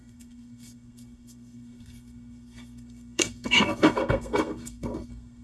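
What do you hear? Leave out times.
Hands handling the knitted pumpkin and its yarn.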